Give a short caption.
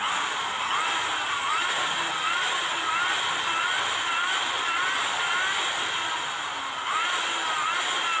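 Electric hand drill running steadily while it spins a valve against its seat in a Yamaha Mio Soul GT cylinder head, lapping it with grinding compound.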